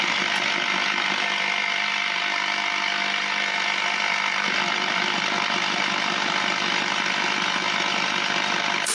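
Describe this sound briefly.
Soviet Yugdon tube radiola's loudspeaker putting out loud, steady radio static with a hum, untuned to any station; the noise shifts a little as a front knob is turned.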